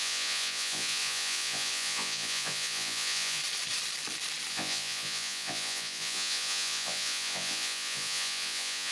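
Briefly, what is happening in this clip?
Diced onions sizzling steadily in oil in a non-stick frying pan as they sweat down.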